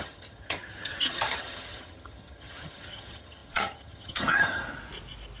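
A few scattered light metallic clicks and taps from hands handling the wiring and small metal fittings around the points plate on the motorcycle engine's timing side.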